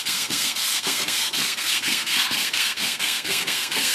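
Fine P600 wet-and-dry paper, lubricated with turpentine, rubbed by hand in rapid, even back-and-forth strokes over the clear-lacquered wooden radio cabinet. It is cutting back the dulled, dirty finish and smoothing it.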